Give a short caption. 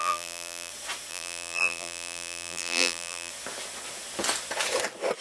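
Rustling and scraping of a 2x72 abrasive sanding belt being slipped off the belt grinder's wheels and handled.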